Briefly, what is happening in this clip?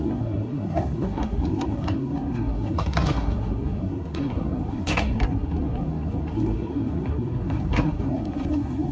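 Kobelco excavator's diesel engine and hydraulics running steadily under load, heard from inside the cab, with a steady hum throughout. Occasional sharp knocks come through as the bucket and hydraulic thumb grip, lift and shake out a tree stump.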